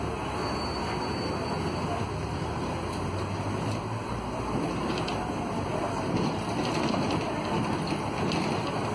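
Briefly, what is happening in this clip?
Inside a Volvo B9SALF low-floor city bus under way: the drone of its rear-mounted Volvo D9A six-cylinder diesel mixed with road noise.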